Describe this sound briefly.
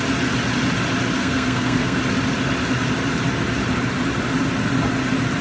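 Steady hum of a kitchen range hood fan running over a gas burner.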